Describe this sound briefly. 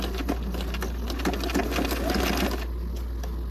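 Sharp clicks and knocks of denim and thread being set under the presser foot of a Bernina 130 sewing machine, over a steady low hum.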